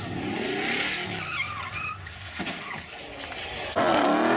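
Car engines revving and tyres squealing on the road. About four seconds in it jumps to a much louder, wavering tyre screech and engine revving as a Dodge Charger spins its rear wheels in a smoky burnout.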